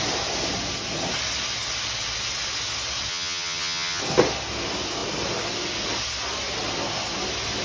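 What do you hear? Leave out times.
Water spraying from a hose wand onto an area rug.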